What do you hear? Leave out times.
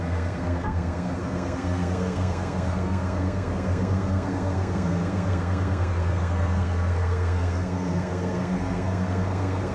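Grumman Mallard flying boat's twin engines running steadily at low power as it taxis on the water, heard from inside the cockpit as a loud, even drone with a faint high whine above it.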